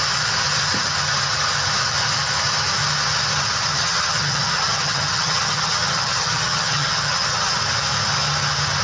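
Instant Pot electric pressure cooker venting steam through its opened pressure-release valve: a loud, steady hiss as the remaining pressure is let out after cooking.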